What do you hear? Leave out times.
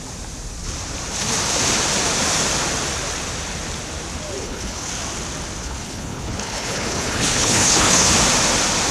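Sea surf breaking on a sandy beach.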